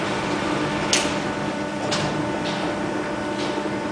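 Steady hum of a sawmill's frame-saw line machinery running, with four short hissy bursts spread through it.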